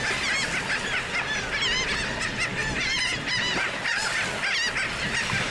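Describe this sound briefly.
A dense, continuous chorus of laughing gulls calling, many rising-and-falling calls overlapping without a break.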